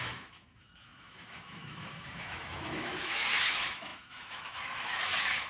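Small brushed electric motor of an RC-converted toy car whirring in surges as the car drives on a wooden floor on hard plastic wheels. It is loudest about three and a half seconds in and again about five and a half seconds in.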